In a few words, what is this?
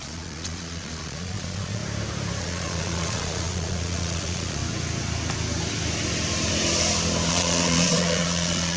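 vehicle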